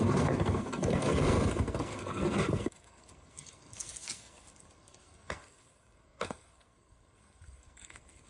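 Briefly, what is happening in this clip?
Chunks of scrap concrete and rock being broken up and handled.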